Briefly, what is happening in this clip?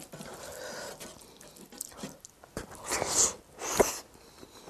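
Close-up eating sounds of spicy pork leg with rice eaten by hand: biting and chewing with many sharp wet mouth clicks and some crunch.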